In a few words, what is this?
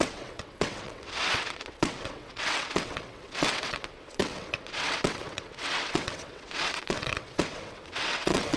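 fireworks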